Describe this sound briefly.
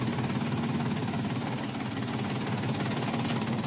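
Electric chaff cutter (kutti machine) running under load, its motor-driven blades chopping hand-fed fodder: a steady mechanical din over a low hum.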